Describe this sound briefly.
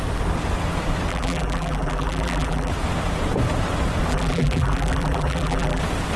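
Steady low rumble of a car driving on a rain-wet highway, engine and tyre noise on the wet road heard from inside the car, with a few short sharp taps scattered through.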